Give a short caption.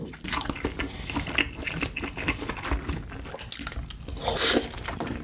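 Close-miked eating sounds: wet chewing and mouth clicks, sipping liquid from a cup of Buldak ramen, and slurping its spicy noodles, with light clinks of chopsticks and plastic containers.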